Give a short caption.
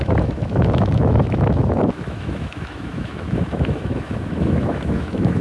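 Loud wind buffeting the microphone, a rumbling roar that swells and eases in gusts.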